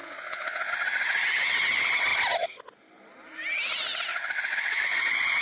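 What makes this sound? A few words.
wail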